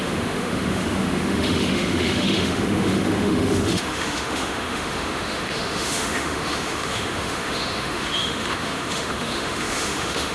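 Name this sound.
bird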